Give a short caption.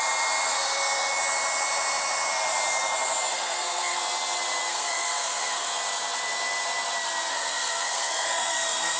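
Milwaukee M18 Fuel cordless track saw ripping 8/4 walnut at full cut depth. It gives a steady, loud high whine under load, with the pitch dipping briefly a few times as the blade works through the hardwood.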